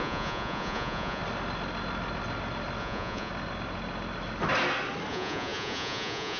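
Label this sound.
wheel loader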